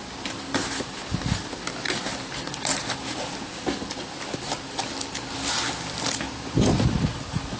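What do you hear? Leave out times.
Cardboard figure box being handled and opened: scattered taps, scrapes and clicks.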